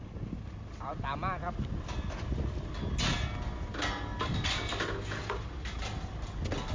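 Footsteps climbing metal stair steps and onto stage decking, with a string of knocks and clanks in the second half, over a steady low wind rumble on the microphone. A voice with a wavering pitch is heard briefly about one and a half seconds in.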